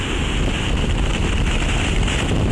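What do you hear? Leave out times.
Wind buffeting the microphone over the rush of heavy storm surf breaking on the shore: a loud, steady roar.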